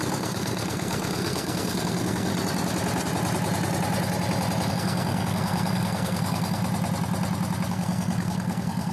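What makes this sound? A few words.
tractor engine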